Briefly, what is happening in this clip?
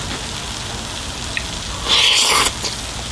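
Close-up eating sounds.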